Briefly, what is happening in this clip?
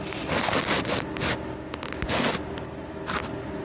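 Hissing bursts from an aerosol can of Raid insect spray.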